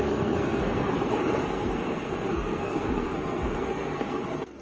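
Riding noise from a moving scooter: its engine and wind rushing over the microphone, a dense steady rush. It drops off abruptly near the end.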